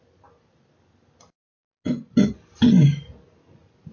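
A woman clears her throat about two seconds in: three short sounds, each falling in pitch, after a stretch of near silence.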